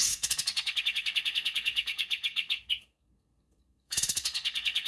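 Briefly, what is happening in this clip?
Caged kapas tembak bulbul singing its 'besetan', a dense, rough, rapid-fire trill of repeated notes. It comes in six bursts with short pauses between them.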